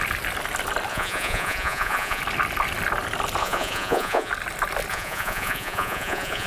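Pan of water boiling on a stovetop burner, bubbling and crackling steadily.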